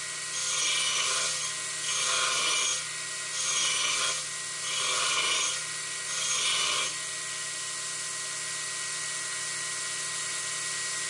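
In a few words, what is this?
belt grinder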